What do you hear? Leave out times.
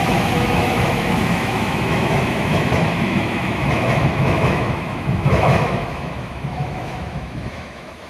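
Nishitetsu electric train running at a station platform: wheels on the rails and a whining traction motor whose pitch glides, with a steady high squeal above.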